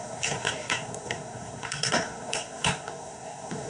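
Plastic LEGO bricks clicking and tapping as they are handled and pressed onto a small build on a wooden tabletop: several faint, sharp clicks, a few in the first second and a few more between about two and three seconds in.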